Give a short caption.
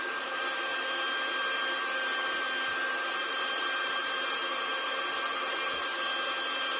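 Electric air pump running steadily, blowing air into an inflatable boat's tubes, which are filling only slowly.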